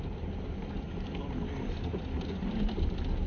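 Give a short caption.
Open-back jeep driving along a dirt track.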